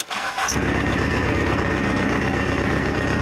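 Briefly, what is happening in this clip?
Dodge Neon SRT-4's turbocharged four-cylinder engine being started: a few clicks.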